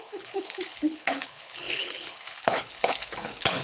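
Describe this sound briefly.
Metal spatula scraping and knocking against a nonstick wok as fried rice is stirred and tossed, with a light sizzle of frying underneath.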